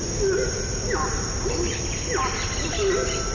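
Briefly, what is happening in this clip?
Rainforest ambience: a steady high-pitched drone of cicadas and other insects.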